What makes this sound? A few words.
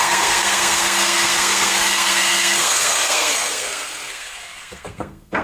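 jigsaw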